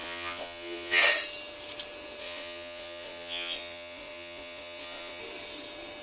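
Steady electrical hum with one sharp clink of kitchenware about a second in, followed a couple of seconds later by a few light taps as burger toppings are laid out.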